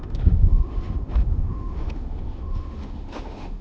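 The latch of a 1970 Volkswagen Beetle's door clicks several times as the door is pulled open, then handling thumps follow over a low rumble of wind on the microphone. A faint beep repeats about once a second throughout.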